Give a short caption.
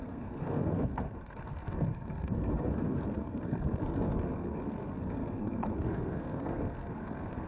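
Wind buffeting the microphone of a camera on a moving bicycle, a low rumbling noise that swells and eases as the bike rolls along the pavement.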